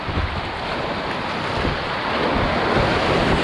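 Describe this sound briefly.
Whitewater rapid rushing around a kayak, with water and wind buffeting the microphone in irregular thumps.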